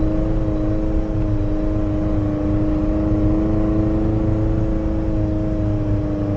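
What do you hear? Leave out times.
Chevrolet Tracker 4x4's engine pulling through soft dune sand, heard from inside the cabin.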